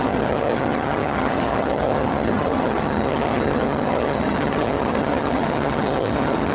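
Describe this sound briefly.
Former JNR KiHa 30-series diesel railcar running steadily along the line, heard from inside its driver's cab: a constant engine drone over the rumble of the wheels on the rails.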